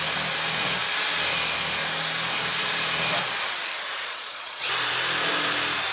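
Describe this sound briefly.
Electric drill spinning a wire cup brush against the rusty steel frame of a washing machine, scouring off the rust. The drill's whine and the brush's scraping run almost continuously, easing off briefly a couple of times, with the pitch dropping before the drill speeds up again.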